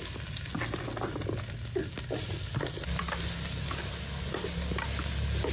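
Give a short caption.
Chopped tender squash being spooned into hot oil in a clay cazuela, sizzling and frying, with many short clicks and scrapes of a metal spoon.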